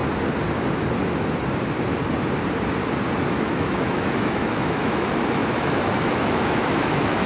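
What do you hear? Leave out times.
Ocean surf breaking and washing over rocks.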